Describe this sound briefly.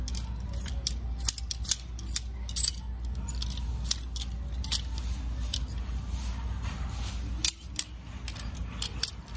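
Plastic clothes hangers clicking and scraping along a metal rack rail as garments are pushed aside one after another, in quick irregular clicks.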